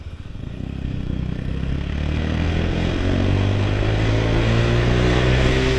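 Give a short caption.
Lexmoto Tempest GT 125's single-cylinder 125 cc four-stroke engine ridden at low, steady revs.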